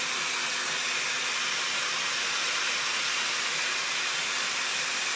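Veggie Bullet electric spiralizer's motor running steadily while a yellow squash is pushed down its feed chute with the plunger and cut into ribbons.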